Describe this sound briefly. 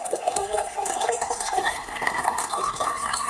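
Water poured in a steady stream from a plastic bottle into a stainless-steel kettle, splashing into the pot as it fills.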